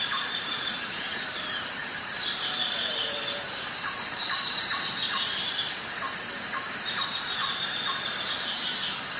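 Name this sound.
cricket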